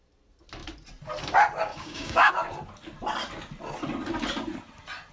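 Small dog barking and yipping in a run of loud, sharp calls that start about half a second in and go on for about four seconds.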